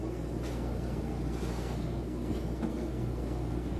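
Steady low rumbling noise with a constant low hum underneath, starting as the talk stops and holding even.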